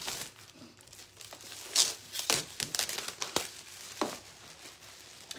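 Plastic wrapping being pulled off a wooden panel, crinkling and crackling irregularly, with the sharpest crackles between about one and a half and three and a half seconds in.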